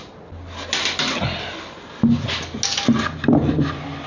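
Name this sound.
cordless drill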